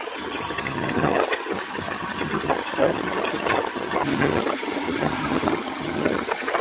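Heavy diesel machinery running, with scattered clicks and knocks and two brief low thuds.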